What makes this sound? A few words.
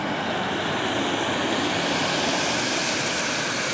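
stream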